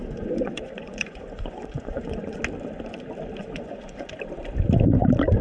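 Underwater sound on a coral reef: a steady scatter of sharp clicks and crackles, with a louder low gurgling rush of bubbling water about four and a half seconds in.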